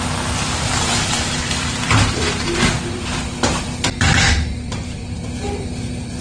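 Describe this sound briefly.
Wooden spoon stirring thick minced-beef and vegetable filling in a cooking pot, with a few sharp knocks against the pot.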